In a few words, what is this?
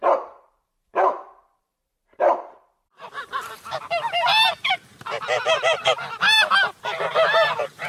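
dog and turkey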